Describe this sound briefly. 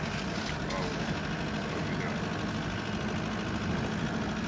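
Car engine and road noise heard from inside the cabin.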